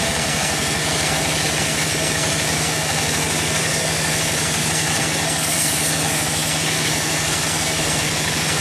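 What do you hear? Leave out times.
Band sawmill running steadily as its blade cuts lengthwise through a large kenitu (star apple) log: a constant, loud mechanical drone with a steady low hum.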